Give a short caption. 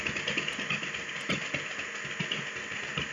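Feet stamping quickly in place on a floor: a faint, irregular patter of light thuds during a foot-stamping cardio drill.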